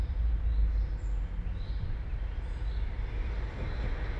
all the mornings of the ... - jun 3 2013 monday 07:31
Maribor, Slovenia